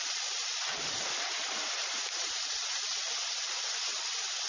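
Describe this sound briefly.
Steady rush of water pouring down a rock pool waterslide and splashing into the pool, with a couple of brief low thumps.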